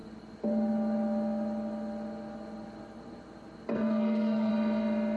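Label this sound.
gong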